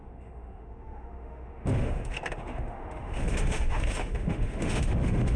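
A car running off the road, heard from inside: steady road noise, then about two seconds in a sudden loud impact, followed by continuous crunching, cracking and scraping as the car ploughs through bushes and branches.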